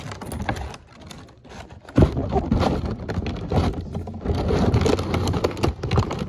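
Loud rustling, crackling and scraping from close handling right against the microphone, with many small clicks, growing heavier about one and a half seconds in.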